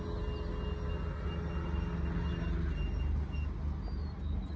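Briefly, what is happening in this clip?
Datsun redi-GO hatchback's engine running at low speed as the car creeps through a course.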